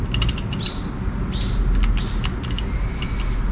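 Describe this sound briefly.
Ratchet head of a torque wrench clicking in short runs of quick clicks as the wrench is handled.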